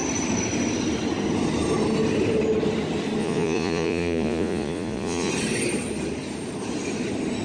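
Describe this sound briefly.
Long freight train of double-stack intermodal well cars rolling past, steel wheels on the rails making a steady rumble, with high-pitched wheel squeal that comes and goes.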